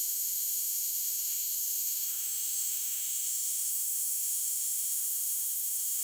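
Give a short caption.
Iwata CM-SB airbrush spraying.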